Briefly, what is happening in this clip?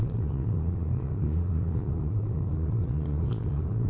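A steady low rumble with a deep hum, holding level throughout, with a few faint ticks over it.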